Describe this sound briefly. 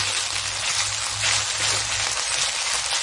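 Fried rice with diced carrots and soy and oyster sauce sizzling in a hot non-stick frying pan, stirred and turned with a wooden spatula that scrapes and taps against the pan in many short clicks over a steady sizzle.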